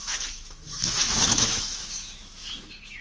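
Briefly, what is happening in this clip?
Handling noise of a phone camera carried while walking: repeated knocks and footsteps.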